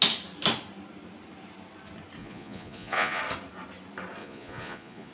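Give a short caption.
Scattered short knocks and clicks of things being handled in a kitchen.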